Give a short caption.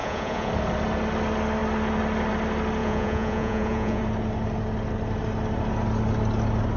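Caterpillar 3406B inline-six diesel of a 1991 International Eagle dump truck idling steadily.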